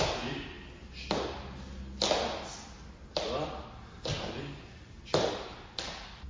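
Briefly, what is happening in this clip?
Leather dress shoes tapping and stepping on a wooden floor in lezginka dance footwork.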